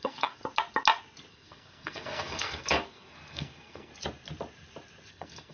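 Wooden spatula scraping and knocking fried onions out of a frying pan into a stainless steel bowl, with a quick run of knocks in the first second and a louder scraping clatter about three seconds in. After that, softer clicks as the hot onions are mixed into raw ground meat by hand in the metal bowl.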